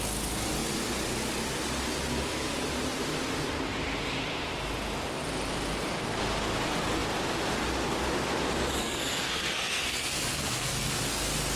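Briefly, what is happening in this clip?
Go-kart engines running around an indoor track, a steady noisy din that swells several times as karts come past and falls away again.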